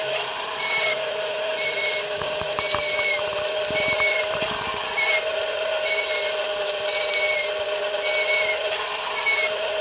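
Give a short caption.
Electric rotisserie motor turning a kontosouvli spit over charcoal, with a steady hum and a short high squeak repeating at an even pace as the spit turns.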